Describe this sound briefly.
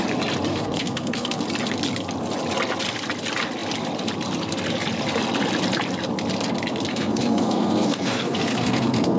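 Water jetting straight up from a small 12-volt DC submersible hydroponics pump held under water in a bucket, running on a mains adapter, and splashing back down into the bucket and onto the ground.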